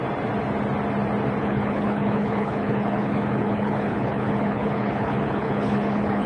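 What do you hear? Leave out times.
MTR M-train electric multiple unit standing at the platform with its doors shut, giving a steady hum over a constant noise.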